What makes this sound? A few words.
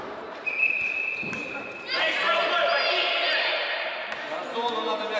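children shouting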